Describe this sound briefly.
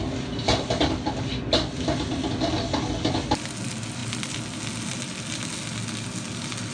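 Fried bone-in beef short ribs being stir-fried with onions and garlic in a wok: tongs clack and scrape against the wok over a sizzle and a low burner rumble.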